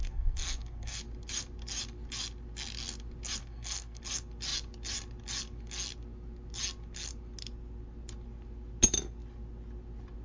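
Hand socket ratchet clicking in a run of quick strokes, about two or three a second, as a bolt is worked on the front timing end of a GM Ecotec engine block. The clicking stops, and about two seconds later comes one sharp clank, the loudest sound.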